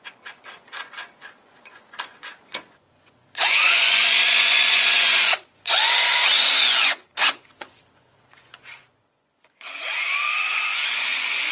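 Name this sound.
drill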